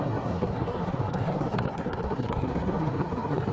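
Steady engine and road noise of a moving car, heard from inside the cabin.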